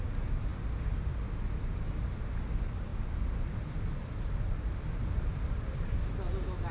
YongSheng Park, Taipei City - in the Park
Night in the park, Children, Traffic Sound, Environmental sounds
Please turn up the volume a little
Binaural recordings, Sony PCM D100 + Soundman OKM II